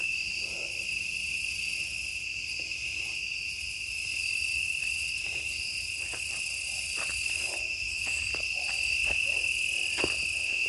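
Crickets trilling steadily in one unbroken high tone, with faint scattered ticks and rustles.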